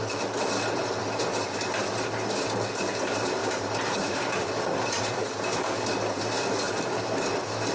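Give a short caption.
LG front-loading washing machine drum tumbling a wet mixed load during the heating stage of the wash.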